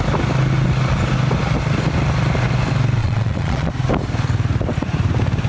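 Motorcycle engine running steadily as the bike rides along a road, heard from on the bike.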